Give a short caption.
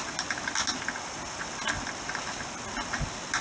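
Irregular light clicks and taps, a few of them sharper than the rest, scattered over a quiet background.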